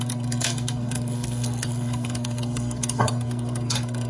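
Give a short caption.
A steady low mechanical hum from a kitchen appliance motor, with scattered sharp clicks and knocks of kitchenware.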